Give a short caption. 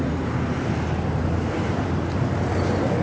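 Road traffic going by close at hand: engines and tyres in a steady rumble.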